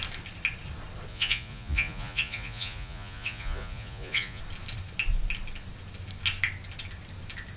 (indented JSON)
{
  "title": "Unnamed Road, Malton, UK - pulling the bath plug ...",
  "date": "2020-11-20 18:05:00",
  "description": "pulling the bath plug ... olympus ls 14 integral mics ... on a tripod ...",
  "latitude": "54.12",
  "longitude": "-0.54",
  "altitude": "76",
  "timezone": "Europe/London"
}